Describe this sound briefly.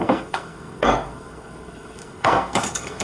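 Measuring spoons clinking and tapping against dishes and an enamelware mixing bowl as small amounts of salt, baking soda and baking powder are measured out. The sound is a scatter of light, irregular clinks and knocks, with a few sharper ones.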